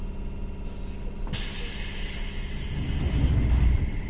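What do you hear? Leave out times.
Seibu 301-series resistance-controlled electric train running, heard from inside a motor car: a steady hum of motors and running gear.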